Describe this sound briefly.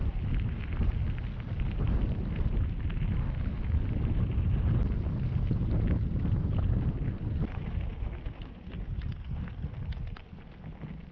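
Wind buffeting the microphone of a camera on a moving bicycle, with the tyres crunching over gravel trail.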